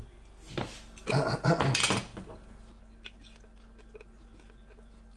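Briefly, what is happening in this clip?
Kitchen handling noise: a glass jar and plastic spoon knocking and clinking against the counter and cooktop.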